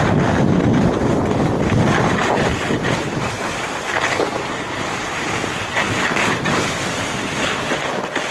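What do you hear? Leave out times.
Wind rushing over the microphone of a camera carried downhill on skis, mixed with the hiss and scrape of skis sliding over snow.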